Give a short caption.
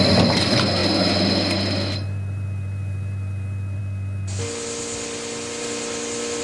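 Mechanical whirring and hum of a legged walking robot's motors.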